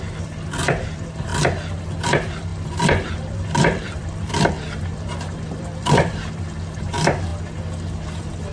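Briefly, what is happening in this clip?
Kitchen knife cutting an onion on a plastic cutting board.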